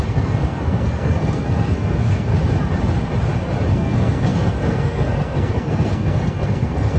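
Passenger train running as it pulls out of a station and gathers speed, heard from an open coach doorway: a loud, steady rumble of wheels on rails with some clickety-clack and wind noise.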